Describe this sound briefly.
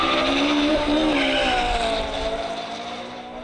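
Drag-racing engines at full throttle: sport motorcycles launching and accelerating hard, their pitch climbing and dropping with each gear change, in three loud bursts with quieter engine running between.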